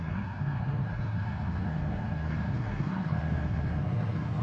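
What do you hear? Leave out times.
Two EMD SD70MAC diesel-electric locomotives with two-stroke V16 engines approaching at the head of a coal train, their deep engine rumble growing steadily louder as they near.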